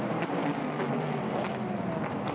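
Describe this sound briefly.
Sports-prototype and GT race cars passing at speed one after another, a near-unbroken run of engine sound in which each car's note drops in pitch as it goes by.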